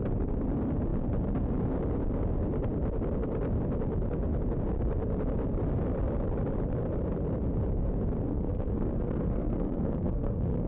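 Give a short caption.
Steam-hauled passenger train running at speed, heard from an open carriage window: a loud, steady rush of train noise and wind buffeting the microphone.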